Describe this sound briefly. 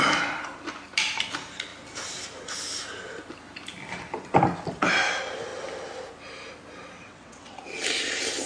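Eating sounds from a bowl of sundae gukbap: a wooden spoon and chopsticks clicking and scraping against an earthenware pot at irregular intervals, along with slurping of soup and chewing.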